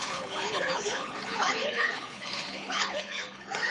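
Many voices of adults and children talking over one another, with high children's voices among them.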